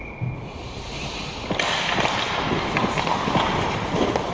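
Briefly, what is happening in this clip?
Ice hockey play: skates scraping and carving on the ice, with a few sharp clacks of sticks or puck.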